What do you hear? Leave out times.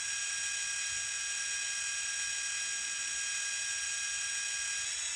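XL Systems sound decoder in an N scale Atlas GP38-2 playing its GP38-2 diesel prime mover sound through a tiny speaker while the locomotive runs in reverse.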